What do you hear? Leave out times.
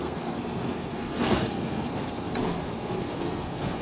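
Inside a Scania L94UB Wright Solar single-deck bus on the move.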